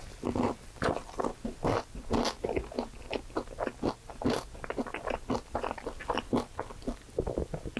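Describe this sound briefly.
A person biting and chewing a soft, cream-topped soufflé dessert, with a dense run of quick mouth clicks and smacks.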